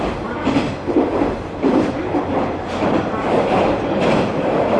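KiHa 120 diesel railcar running, heard from inside the car: a rumbling rail noise with repeated short knocks as the wheels cross rail joints, about one every half second to a second.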